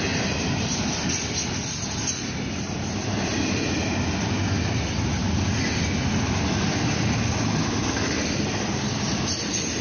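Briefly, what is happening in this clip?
Freight train of double-stack container well cars rolling past at close range.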